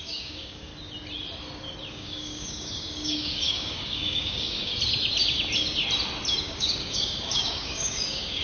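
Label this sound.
bird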